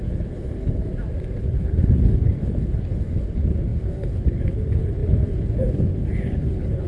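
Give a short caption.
Wind rumble on a bicycle-mounted camera's microphone while riding, mixed with tyre noise on a wet road.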